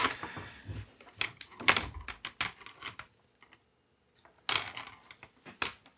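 Plastic tubes clicking and knocking against each other and the workbench as they are handled on their cord, in irregular taps with a short quiet gap a little past the middle.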